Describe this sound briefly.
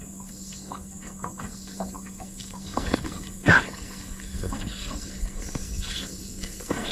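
Handling noise close to the microphone as a fly rod is cast and the line worked.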